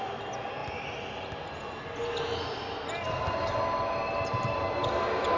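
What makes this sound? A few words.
basketball bounce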